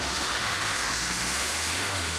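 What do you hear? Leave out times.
Rally cars on a loose dirt stage, engines revving hard and dropping again and again through gear changes and lifts for corners.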